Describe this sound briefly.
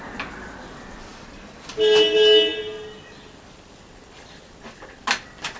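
Bicycle workshop handling sounds.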